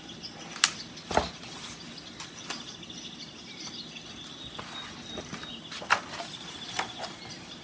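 Pages of a picture book being handled and turned, with a few sharp clicks and rustles, the loudest about half a second in and about five and a half seconds in, over faint high chirping in the background.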